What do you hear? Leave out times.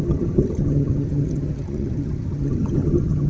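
Muffled low rumble of water moving against an underwater camera housing while snorkelling, surging unevenly, with faint scattered ticks above it.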